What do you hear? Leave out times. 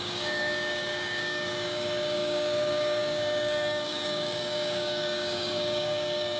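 CNC router cutting a sheet of board: the spindle runs with a steady whine while the bit routs grooves, over the hiss of the dust-extraction hose.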